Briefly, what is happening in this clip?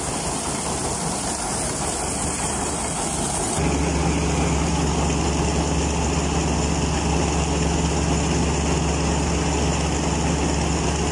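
Preet 949 combine harvester's four-cylinder engine and grain unloading auger running steadily.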